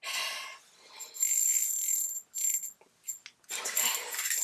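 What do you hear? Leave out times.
Water splashing in an ice-fishing hole in several short, irregular bursts as a hooked splake struggles at the hole.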